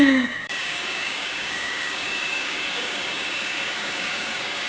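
A brief falling voice sound cut off at the start, then a steady, even whooshing noise with a faint high whine, like a fan or small motor running.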